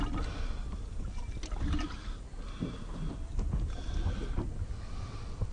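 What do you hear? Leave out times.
Wind rumbling over the microphone and water lapping at the hull of a small fishing boat, with scattered small clicks and knocks as hands handle fishing tackle.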